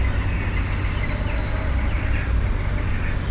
Christuskirche, Hamm, Germany - Easter Sunday April 2020
lingering on the old brig walls in the sun for a while, amazed of the quiet street and the sounds of flies gathering here in the warmth… the church is closed, no Easter gatherings here...